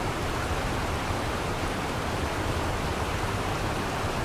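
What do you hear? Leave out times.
Kamo River water flowing in a steady, even rush.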